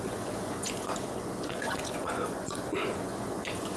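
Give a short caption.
A person drinking water: faint, irregular small clicks and mouth sounds.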